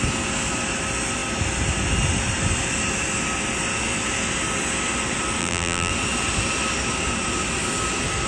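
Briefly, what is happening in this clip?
Air Force One, a VC-25A (Boeing 747), running while parked: a steady jet whine and rush with several constant pitches. The whine holds level throughout.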